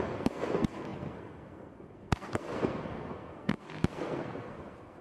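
Tropic Hex (Hexagon TB111) consumer firework battery firing: about nine sharp bangs of shots launching and bursting, in uneven clusters, with a steady hiss between them.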